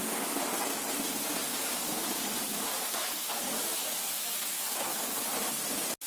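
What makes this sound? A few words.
water spray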